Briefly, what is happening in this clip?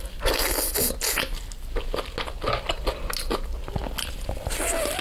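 A person chewing and biting into braised spare ribs, with repeated crunches and clicks as the meat is pulled off the bone.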